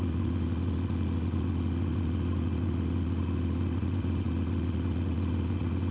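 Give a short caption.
2020 Harley-Davidson Iron 883 Sportster's air-cooled 883 cc V-twin running through a Vance & Hines Short Shots slip-on exhaust, held at steady revs with no change in throttle.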